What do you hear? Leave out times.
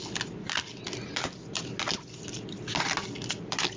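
Rigid plastic card holders (top-loaders) and card sleeves being handled and stacked: an irregular run of light plastic clicks, clacks and crinkles.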